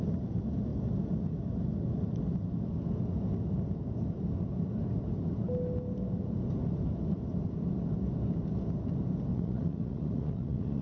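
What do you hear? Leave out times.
Cabin noise of an Airbus A330-300 at takeoff thrust, heard from a window seat: a steady, loud, deep rumble of its General Electric CF6 engines and the rushing air as the jet lifts off and climbs.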